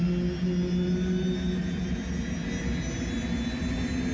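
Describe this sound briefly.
Rolls-Royce M250-C20B turboshaft engine spooling up during a cold start, with a whine that climbs steadily in pitch as the compressor accelerates.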